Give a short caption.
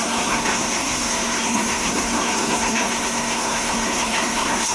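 Countertop electric blender running steadily, crushing ice into a frozen slush.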